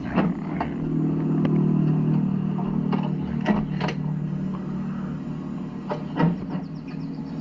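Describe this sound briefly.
A vehicle engine starting and running with a steady low hum.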